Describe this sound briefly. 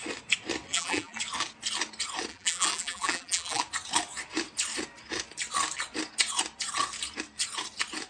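Close-miked chewing of frozen matcha ice.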